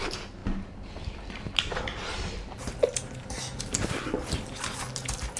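Eating by hand: fingers squishing and mixing rice with meat curry on plates, with chewing and scattered small clicks and taps.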